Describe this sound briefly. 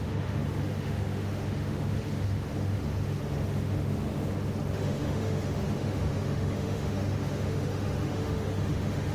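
Barge machinery running steadily: an even low engine drone with a constant rushing hiss over it, unchanging throughout.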